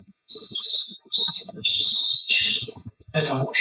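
A voice coming through video-call audio, heavily distorted and garbled into choppy half-second bursts with a shrill, high-pitched edge; no words come through clearly.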